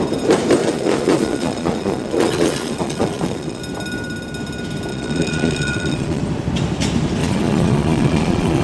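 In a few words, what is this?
train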